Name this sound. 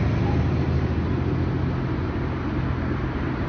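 engine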